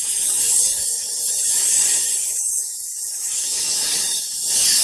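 Snake hissing: a long, high hiss that swells and eases several times, with a rough low rustle underneath.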